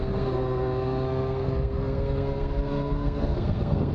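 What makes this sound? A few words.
motorcycle engine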